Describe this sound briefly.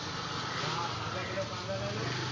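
People talking over a steady low engine hum, like a motor vehicle idling.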